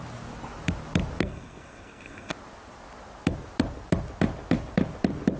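Hammer driving a roofing nail through an asphalt ridge cap shingle into the roof. Three taps to set it, then a quick even run of about eight blows.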